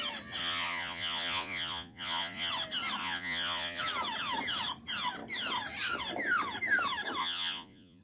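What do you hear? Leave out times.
Recorded babbler calls played back through a small portable MP3 speaker.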